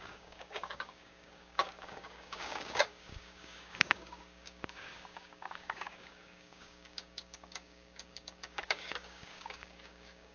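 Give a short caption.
Handling noises from the open metal chassis of a Denon DCD-695 CD player being turned round and shifted on a workbench: scattered knocks and clicks.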